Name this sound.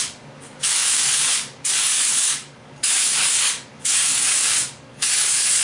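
spray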